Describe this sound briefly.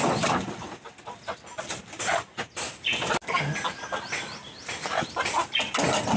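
White ready-to-lay pullets clucking and calling, with bursts of wing flapping as they are handled and put into wire layer cages. Short knocks and rattles come and go throughout.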